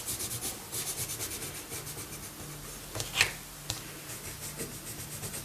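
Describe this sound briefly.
Green coloured pencil shading on paper in quick back-and-forth strokes, a faint scratchy rubbing.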